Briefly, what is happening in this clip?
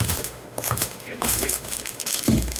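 Trading-card pack wrappers being torn open and crinkled.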